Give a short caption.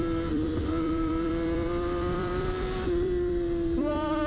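Yamaha R6 inline-four engine running at high, steady revs while riding, with heavy wind rumble on the microphone.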